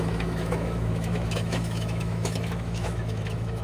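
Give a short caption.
John Deere 6115M tractor engine running steadily under load while ploughing.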